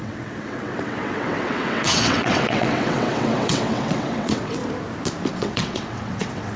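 A basketball hitting the hoop hard about one and a half seconds in, then bouncing several times on the concrete driveway as single sharp knocks.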